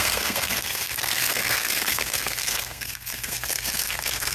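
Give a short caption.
Crumpled newspaper packing crinkling and rustling as hands unwrap an item from it: a continuous rustle full of quick crackles.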